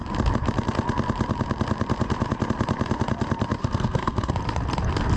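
Paintball markers firing a rapid, continuous string of shots, about ten a second.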